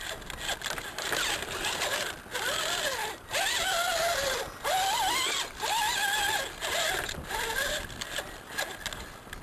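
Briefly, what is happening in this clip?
Electric motor and gear drive of a scale RC crawler truck whining in short throttle bursts, the pitch rising and falling as it crawls through mud.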